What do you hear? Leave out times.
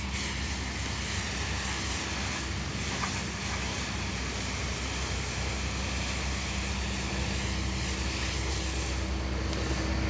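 1991 International asphalt patch truck's engine running as the truck drives.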